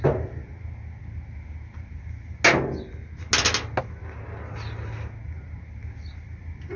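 Metal trimmer parts being handled on a steel cart: a few scattered clunks and knocks as the string trimmer's shaft and gear head are pulled apart and set down. The loudest knocks come about two and a half and three and a half seconds in, over a steady low hum.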